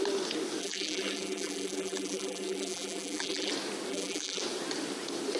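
Baseballs popping into leather gloves during a game of catch: about half a dozen sharp pops at irregular intervals, the loudest about two-thirds of the way through.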